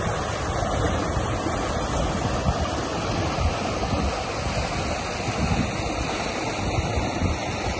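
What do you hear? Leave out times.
River water rushing through rocky channels and over small cascades, a steady rush.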